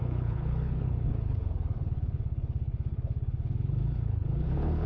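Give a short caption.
Yamaha NMAX scooter's single-cylinder engine running under way, with a steady rush of wind and road noise.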